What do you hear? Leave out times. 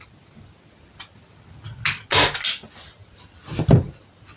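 Hand staple gun driving staples.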